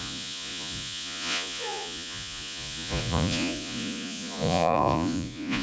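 Fine table salt poured from a paper bag into a glass: a soft, steady hiss of running grains. A brief rising voice about four and a half seconds in is the loudest sound.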